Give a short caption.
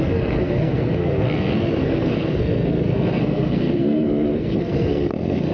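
A 2003 Honda CR250 two-stroke single-cylinder motocross engine heard close up from on the bike, revving up and down hard as it is ridden round a dirt track.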